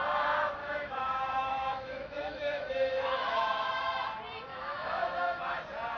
Avenues, Harare, Zimbabwe - Sabbath service
Saturday midday, crossing an open field on Herbert Chitepo, I’m attracted by the sounds of gospel; coming closer, I’m finding a large congregation, all dressed in white, seated on the ground, the Sabbath service of the African Apostolic Church as I learn…